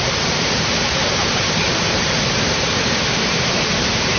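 Large waterfall in flood, swollen with brown floodwater, pouring over a broad cliff edge: a steady, dense rush of water that does not let up.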